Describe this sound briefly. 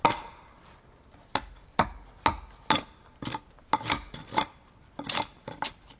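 Axe chopping into a wooden pole.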